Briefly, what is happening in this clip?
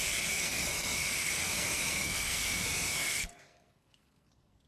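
Pressure washer spraying water onto a car wheel.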